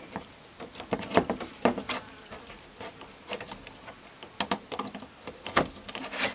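Irregular small clicks and scrapes as wires and a screwdriver are worked into the plastic terminal block of an air-compressor pressure switch.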